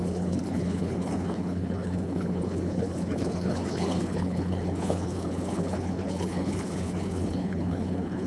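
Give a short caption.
Steady low mechanical hum, like an engine or generator running, under an even wash of wind and water noise.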